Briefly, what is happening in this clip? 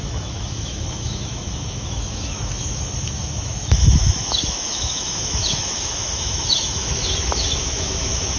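Outdoor ambience.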